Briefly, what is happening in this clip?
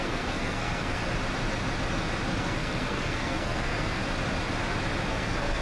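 Farm tractor's diesel engine running steadily at idle while the machine stands still with the implement on its three-point hitch.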